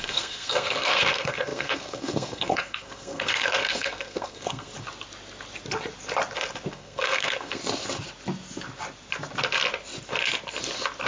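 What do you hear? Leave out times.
A French bulldog eating dry kibble from a slow-feeder bowl with raised knobs: pellets rattle and clink against the bowl and its knobs as the dog noses among them and chews, in irregular bursts with some sharp clinks.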